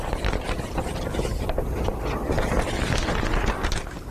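Loud low rumble and crackling microphone noise of a poor-quality recording, dotted with small clicks and rustles as the lecturer moves.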